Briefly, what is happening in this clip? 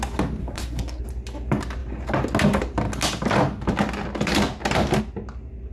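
Cardboard box and plastic packaging being handled on a tabletop: a run of irregular clicks, knocks and short rustling scrapes as flaps are folded and parts are lifted out and set down.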